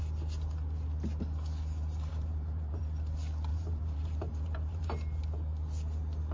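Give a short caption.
A steady low drone runs throughout.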